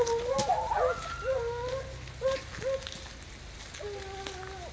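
Several hunting dogs baying: overlapping barks and yelps at first, then a few single barks and one longer drawn-out bay near the end.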